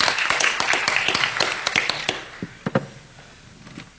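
Audience applauding. The clapping thins to a few scattered claps about two seconds in and stops about two and a half seconds in.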